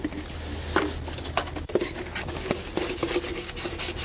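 Oil being rubbed by hand around the inside of plastic concrete cylinder molds, giving irregular scraping and rubbing with light clicks and knocks of the plastic, over a low steady hum.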